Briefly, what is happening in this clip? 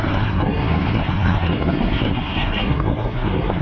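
Steady rush of wind and traffic noise from a motorcycle riding through traffic on a wet road, with a few short vehicle-horn toots.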